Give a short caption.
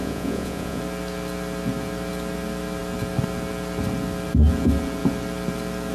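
Steady electrical mains hum with a stack of buzzing overtones from the church sound system.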